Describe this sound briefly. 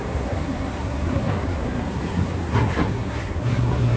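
Articulated 71-631-02.02 low-floor tram running along the track, heard from inside the passenger saloon: a steady low rumble of wheels on rails, with scattered clicks and knocks.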